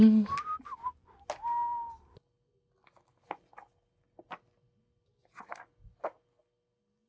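A person whistles a few short notes, the last held for about half a second. Then come scattered soft rustles and taps of paper as magazines and mail are leafed through and set down.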